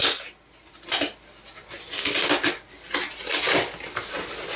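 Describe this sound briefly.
A cardboard shipping box being opened by hand: sharp rips and knocks of the cardboard.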